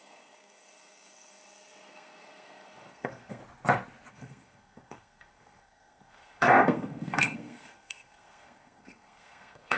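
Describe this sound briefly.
Pine parts of a homemade strap winder being fitted together and set down on a wooden workbench: scattered sharp knocks and clacks of wood on wood.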